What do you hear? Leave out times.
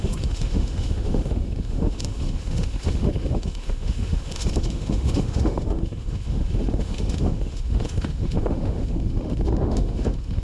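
Mountain bike riding down a rocky trail: a dense rumble of tyres over stones, with frequent rattles and knocks from the bike and wind on the microphone.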